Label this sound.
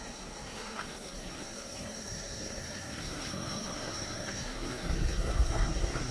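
blender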